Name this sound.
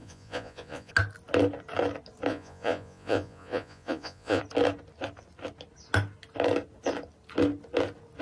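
chewing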